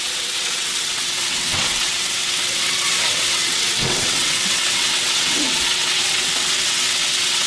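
Steak searing in a hot pan on the stove, a steady sizzle, with a couple of soft knocks about one and a half and three and a half seconds in.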